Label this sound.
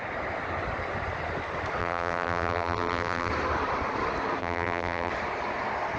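engine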